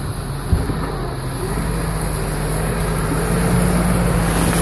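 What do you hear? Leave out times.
Lada Niva's engine running steadily under load as the car pulls up a slope, growing louder as it approaches.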